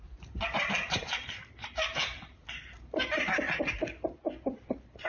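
A toddler laughing hard in several bursts, the last a quick run of short, evenly spaced laughs.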